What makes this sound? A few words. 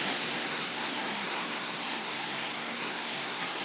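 weir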